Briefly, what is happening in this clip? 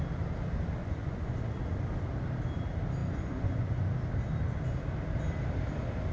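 Steady low outdoor rumble with a few faint sharp clicks.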